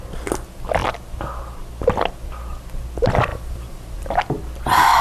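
Drinking water from a plastic bottle: several separate swallowing gulps, with a louder breathy rush of noise near the end.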